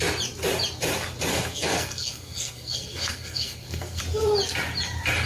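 Chickens clucking in a run of short notes, about two or three a second, over a faint steady hum.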